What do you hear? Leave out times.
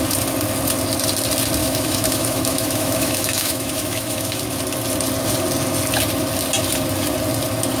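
Chicken wings and ginger sizzling in a little oil in a nonstick wok: a steady dense crackle of tiny spatters. A steady hum runs underneath.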